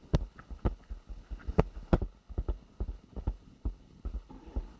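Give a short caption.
Bicycle jolting over a rough dirt trail: irregular knocks, clicks and rattles from the bike and the camera mounted on it, with no engine.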